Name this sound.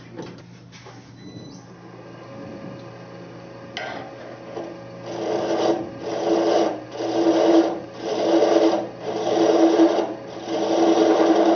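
wood lathe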